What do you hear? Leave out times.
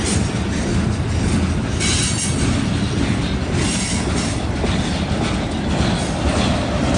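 Freight cars of a CSX mixed manifest train rolling past at close range: a steady rumble of steel wheels on rail with clicks over the rail joints.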